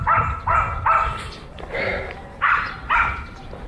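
A dog barking in quick runs of short barks, about eight in all, with pauses between the runs.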